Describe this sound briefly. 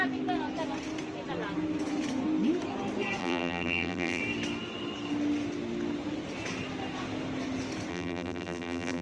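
Busy street market ambience: passers-by's voices over a steady hum of street noise.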